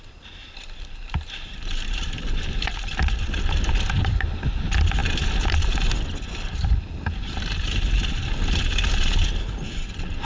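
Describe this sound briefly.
Mountain bike ridden fast down a dirt trail: tyres rumbling over gravel and the bike rattling, with a steady low rush of wind on the microphone and a few sharp knocks over bumps.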